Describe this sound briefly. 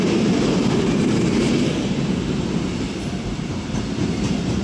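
Freight train of grain hopper wagons rolling past, a steady wheel-on-rail rumble with thin, high wheel squeals now and then.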